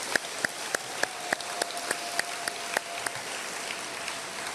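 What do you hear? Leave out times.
Audience applause: a large crowd clapping.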